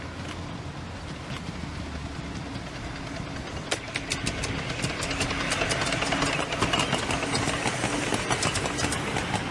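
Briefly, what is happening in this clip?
A miniature railway train approaching and passing close by: the wheels of the locomotive and carriages clatter and click rapidly over the rail joints.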